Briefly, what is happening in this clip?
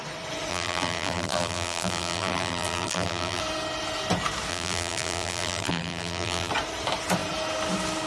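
Irregular sharp metal clanks and knocks as steel ladder rails are handled and fitted in a steel jig, over a steady machine hum.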